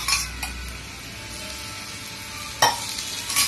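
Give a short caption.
Oil sizzling as it is spooned onto semolina-coated potato slices on a hot tawa.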